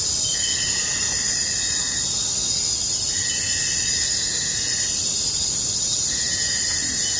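Steady high-pitched chorus of insects such as cicadas or crickets in woodland. A lower drawn-out note, about a second and a half long, sounds three times over it at roughly three-second intervals.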